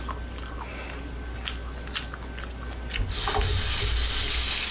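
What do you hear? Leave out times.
Raw pork belly strips sizzling in a hot frying pan: a light click or two.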